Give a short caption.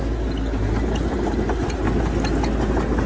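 Diesel engine of heavy earthmoving machinery running steadily under a light clatter.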